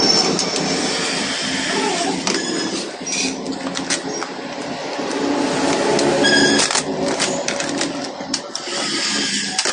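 A sheet of black vinyl sticker film being handled and peeled from its backing paper: faint crinkling and rustling of plastic film, with scattered small clicks and crackles.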